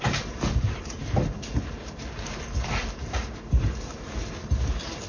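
Gloved hand mixing and kneading flour into butter and egg yolks in a glass bowl: irregular soft thumps of the hand pressing the mixture against the bowl, with light rustling of the flour.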